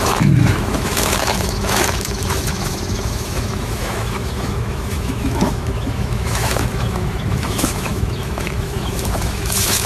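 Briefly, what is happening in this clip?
Honeybees buzzing as a steady hum around an open hive, with scattered knocks and scrapes of the wooden hive boxes and lid being handled while a super is put back on.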